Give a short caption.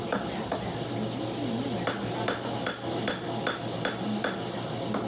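Hand hammer striking hot steel on a post anvil while forging a knife blade.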